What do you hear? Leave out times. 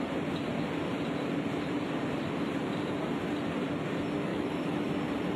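Adult diaper making machine running continuously: a loud, even mechanical noise.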